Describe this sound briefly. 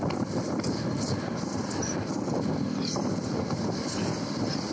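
Steady road noise from a moving vehicle, heard through an open window: engine and tyre rumble, with wind buffeting and crackling on the microphone.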